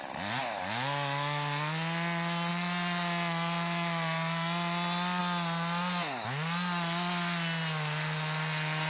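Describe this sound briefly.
Two-stroke chainsaw run hard.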